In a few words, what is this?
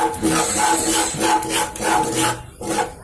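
wooden spatula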